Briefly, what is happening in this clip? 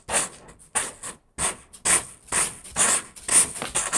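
A cat raking and scratching granular litter in a plastic litter box to bury its waste.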